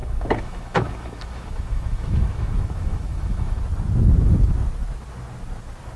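Car door being opened: two sharp clicks of the handle and latch about half a second apart, followed by low rumbling noise as the door swings open and the camera is moved.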